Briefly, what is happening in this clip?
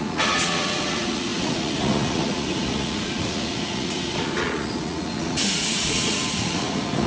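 Hydraulic wheel rim expanding machine running, its pump giving a steady low hum.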